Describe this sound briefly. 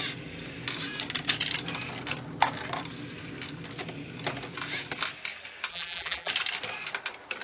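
LEGO Great Ball Contraption module running: a busy, irregular clatter of plastic LEGO parts and small plastic balls clicking and rattling.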